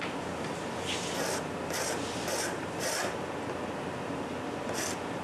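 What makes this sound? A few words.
pastel drawing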